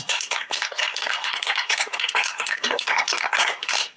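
Applause from a small group of people, with a brief voice right at the start.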